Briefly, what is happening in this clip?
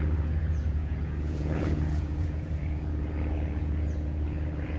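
A steady low motor hum that starts abruptly just before and runs on evenly, with faint short bird chirps scattered over it.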